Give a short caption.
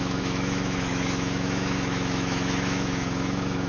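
Small electric motor running steadily, driving a miniature shaking sieve through a crank arm.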